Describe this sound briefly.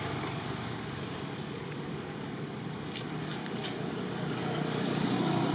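Steady low outdoor background noise with a few sharp clicks and crackles scattered through it.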